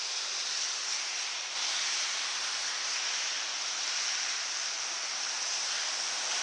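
Steady hiss of a rainy city street: rain and tyres on wet road blend into an even wash with no separate events.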